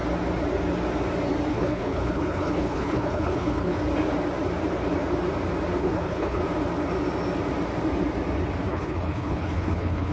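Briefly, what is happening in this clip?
Running noise inside an MTR M-Train subway car: a steady rumble and hiss under a constant electrical hum.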